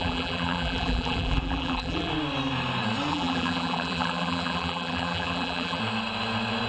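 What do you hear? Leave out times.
DJI Flame Wheel F550 hexacopter's six electric motors and propellers whirring steadily, heard close up from a camera on the airframe.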